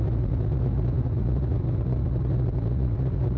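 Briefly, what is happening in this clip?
Steady low rumble of background noise, with faint thin high tones above it.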